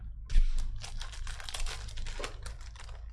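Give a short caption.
A shiny foil trading-card pack wrapper crinkling and crackling as it is ripped open by hand, a dense run of small crackles.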